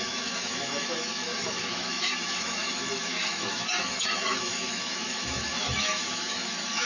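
Steady rushing, crackling noise of a working iron bloomery furnace, with a few short scrapes and knocks of iron tools at the glowing base of the furnace, the loudest cluster about four seconds in.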